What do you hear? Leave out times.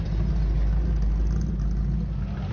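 Loud, steady low engine rumble of a classic car driving slowly past.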